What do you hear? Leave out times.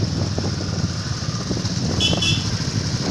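Royal Enfield motorcycles riding in a group, engines running steadily.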